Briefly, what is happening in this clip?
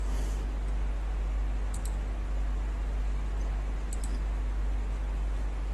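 Computer mouse button clicks.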